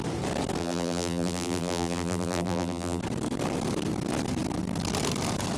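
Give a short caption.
Many motorcycle engines running together in a group ride, a loud, steady din with no break.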